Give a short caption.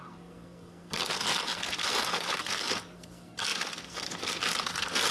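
A short clunk.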